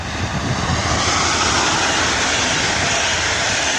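Passenger express hauled by a Siemens Vectron electric locomotive passing at speed close by. The rush of wheels on the rails grows over about the first second, then stays steady and loud as the coaches go by.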